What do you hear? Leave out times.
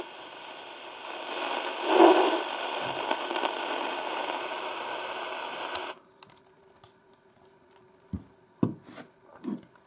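Sony ICF-P26 pocket transistor radio hissing with static from its speaker as the tuning wheel is turned, no station tuned in, with swells of louder hiss along the way.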